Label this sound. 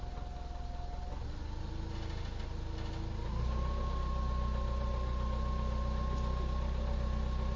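forklift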